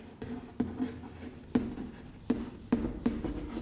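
Chalk writing on a chalkboard: a run of irregular sharp taps and short scrapes as the letters are written out.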